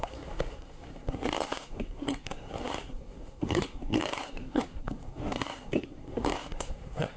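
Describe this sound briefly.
Close-miked chewing of frozen matcha ice: a dense, continuous run of crisp crunches as the ice is bitten and broken up in the mouth.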